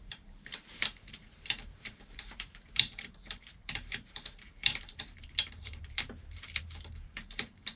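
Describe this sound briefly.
Hand tools and metal parts being worked on a scooter's rear wheel assembly: irregular sharp clicks, scrapes and rubbing, with no steady rhythm.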